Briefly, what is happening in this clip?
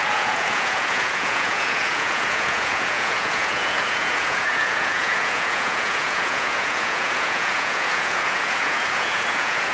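Sustained applause from a large concert-hall audience, dense and steady.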